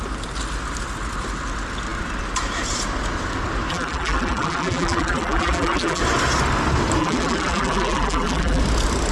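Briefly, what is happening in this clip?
Steady rumble of a bicycle ride, wind on the microphone and tyres rolling on the path.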